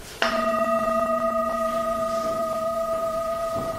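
A sanctus bowl (a struck metal singing bowl) struck once about half a second in and left to ring, its several clear tones fading slowly. It is rung at the elevation of the consecrated host.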